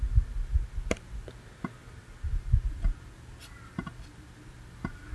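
A handful of faint, scattered computer mouse clicks with a few soft low thumps, over near silence.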